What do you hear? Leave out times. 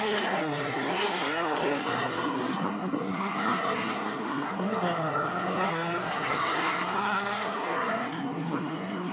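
Nissan S13 and S14 drift cars tandem drifting: engines revving up and down at high rpm over the continuous screech of sliding tyres.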